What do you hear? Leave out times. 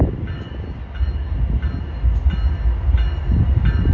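Lead diesel locomotives of a BNSF freight train approaching with a steady low engine rumble.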